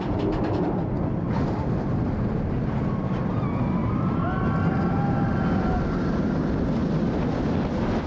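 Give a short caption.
Alpengeist, a steel inverted roller coaster, running at speed through its drop and inversions: a loud, steady rumble of the train on the track mixed with a heavy rush of air over the ride camera.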